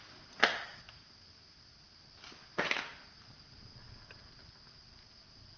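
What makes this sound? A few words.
knock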